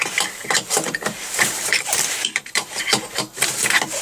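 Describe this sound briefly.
Metal hand tools and fittings clinking, tapping and scraping in irregular clicks while working on an air compressor's pressure gauge and brass fittings.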